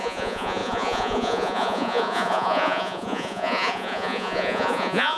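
A group of people chattering, many voices talking over each other at once, with one voice rising loudly right at the end.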